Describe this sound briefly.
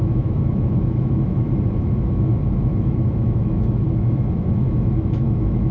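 Cabin noise inside a Boeing 777-300ER in flight, beside the wing: a steady drone of the GE90-115B turbofan and airflow, with a steady whine running through it.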